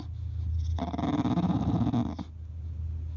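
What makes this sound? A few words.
dog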